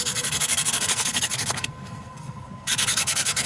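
Felt-tip marker scribbling on a cardboard toilet paper roll: quick back-and-forth scratchy strokes, loud against the cardboard, stopping for about a second halfway and then starting again.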